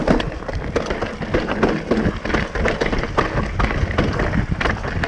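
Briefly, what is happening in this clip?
Mountain bike riding fast down a rocky gravel trail: tyres crunching over loose stones and the bike rattling and knocking continuously over bumps.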